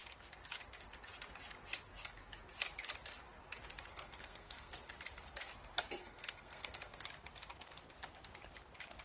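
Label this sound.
ratchet wrench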